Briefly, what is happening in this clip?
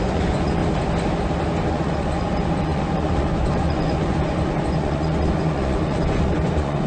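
Scania L94UB bus's rear-mounted diesel engine running under way, heard from inside the saloon as a steady drone with rattling of the body and fittings.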